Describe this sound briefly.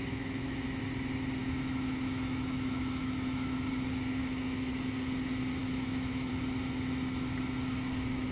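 Single-engine propeller plane's engine and propeller running steadily in flight, heard from inside the cabin as a constant hum over a wash of noise.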